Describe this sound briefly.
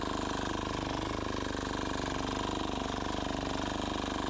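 Single-cylinder diesel walk-behind tractor engine running steadily under load while its rotary tiller tines work the soil.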